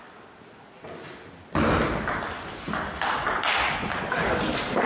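Table tennis rally: the ball being struck by the paddles and bouncing on the table, sharp pings every third to half second with the echo of a large hall, starting with a loud hit about two seconds in.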